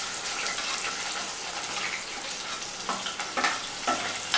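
Sliced onions sizzling as they drop into hot oil in a steel kadai, the hiss starting the moment they go in. A few sharp scrapes and clinks in the second half, from a steel spoon pushing onion off a steel plate into the pan.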